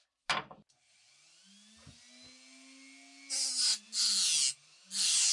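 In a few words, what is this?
rotary tool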